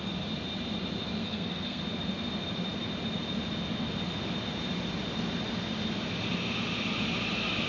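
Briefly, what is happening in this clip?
ITX-Saemaeul electric multiple-unit train arriving and running along the platform.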